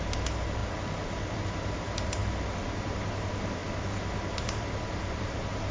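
Three double clicks of a computer mouse, each a quick press-and-release pair, spaced a couple of seconds apart as the presentation slides are advanced, over a faint steady hum.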